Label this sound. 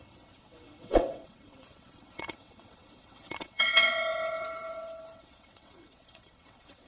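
metal clang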